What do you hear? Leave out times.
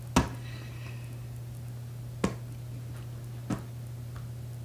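A leather football being tossed and caught, giving scattered sharp slaps and thumps, about eight spread unevenly through the stretch, as it lands in the hands or hits the floor and furniture. A steady low hum runs underneath.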